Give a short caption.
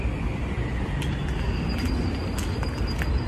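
Train approaching the station from a distance, heard as a steady low rumble with a few faint clicks.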